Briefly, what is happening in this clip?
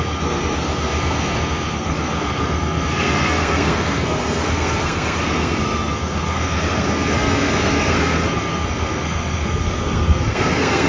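Steady city street noise: a continuous low mechanical rumble and hum.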